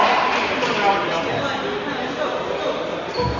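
A basketball bounced on a hardwood gym floor, a dull thud late on, with the chatter of voices in the gym. The tail of a steady horn tone fades out right at the start, the scoreboard signal ending the period.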